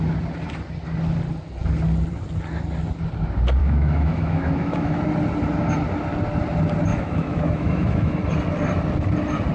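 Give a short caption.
Diesel engine of a container reach stacker running.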